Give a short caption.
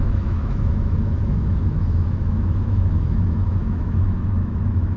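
Steady low rumble of a car driving slowly along a city street: engine and tyre noise, with little change in level.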